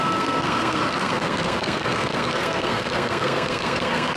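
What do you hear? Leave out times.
HO-scale model freight cars rolling past on the track close by: a steady rattling hiss of small wheels on rails, sprinkled with tiny clicks.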